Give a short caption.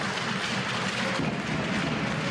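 Table tennis rally in a large hall: the ball clicks off the bats and the table, with a few high shoe squeaks.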